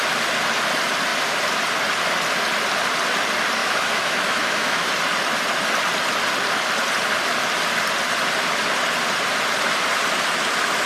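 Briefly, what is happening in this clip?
Shallow river water running steadily over stones in a riffle.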